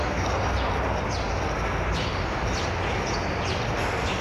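Steady background din of a busy public walkway: a low rumble and hiss, with short high ticks or chirps scattered through it.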